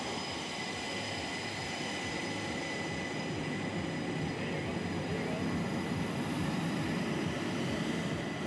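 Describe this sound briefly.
F/A-18E/F Super Hornets' twin GE F414 turbofan engines at taxi power, a steady loud rush with a high whine, as the jets taxi past one after another.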